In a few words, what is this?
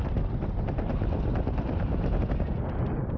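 wind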